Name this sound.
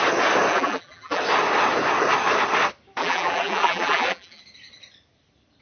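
spray gun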